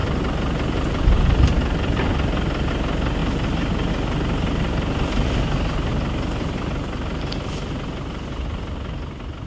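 A vehicle's engine idling steadily, with a couple of soft knocks about a second in; the sound fades out near the end.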